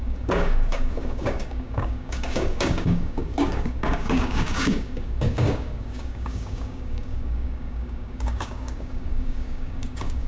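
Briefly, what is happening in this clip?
Hands opening a trading-card box.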